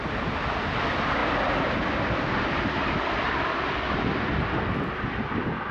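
Four turbofan jet engines of a C-17 Globemaster III on the runway, a steady broad jet noise with a low rumble underneath that eases a little near the end.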